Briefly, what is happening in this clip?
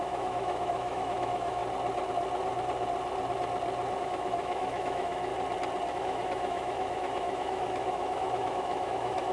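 White 1735 electric sewing machine running continuously, sewing a seam overcast stitch through fabric.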